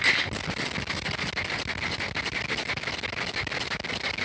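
Ice rattling in a metal cocktail shaker shaken vigorously, a rapid even clatter throughout. The shaking chills the blackberry gin sour and crushes the fresh blackberries inside.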